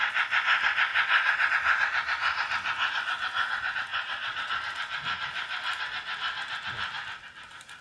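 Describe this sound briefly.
H0 model steam locomotive running, with a fast, even chuffing rhythm and hiss.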